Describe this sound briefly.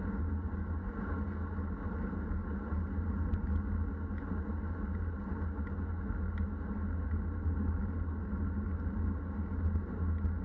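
Strong wind buffeting the microphone of a bike-mounted action camera on a road bike at speed: a steady, loud low rumble over tyre and road noise.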